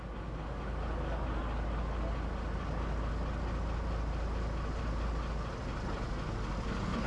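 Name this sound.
boat engine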